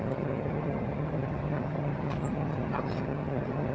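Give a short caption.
Combine harvester running steadily while harvesting corn, heard from inside the cab: an even drone of engine and threshing machinery, with a few faint clicks.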